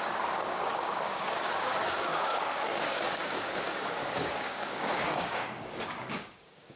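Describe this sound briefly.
Model train running past on the layout's track, a rattling rumble of wheels and motor.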